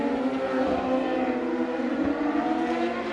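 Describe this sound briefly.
Racing superbike engines at high revs, several at once. Their overlapping notes rise and fall as the riders roll off and get back on the throttle through the corners.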